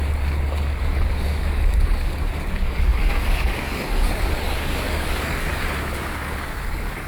萊萊地質區, Gongliao District - Sound of the waves
on the coast, Sound of the waves, Traffic Sound, Hot weather